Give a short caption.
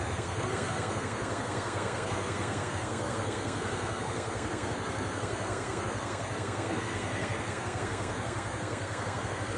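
Muddy floodwater rushing steadily through a river ford: a constant, unbroken wash of water noise with a low rumble beneath it.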